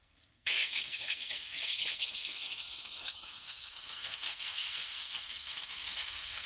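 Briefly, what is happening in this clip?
Compressed-air blow gun blasting soil off freshly dug ginger roots: a loud, steady hiss of air.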